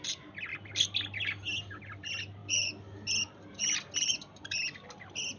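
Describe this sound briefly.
Young budgerigars chirping and squawking.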